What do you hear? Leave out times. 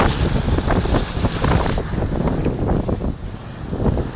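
Off-road vehicle crawling over snow and fallen pine branches.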